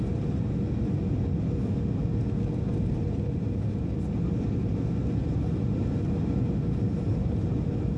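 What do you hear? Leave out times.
Steady cabin noise of a Boeing 737-300 on final approach, heard from a window seat: the CFM56 turbofans and rushing airflow make a heavy low rumble with a thin steady hum above it.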